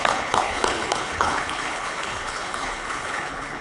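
Applause: one person's hand claps close to the microphone, loud and sharp at about three a second for the first second and a half, over the scattered clapping of the room, which fades away toward the end.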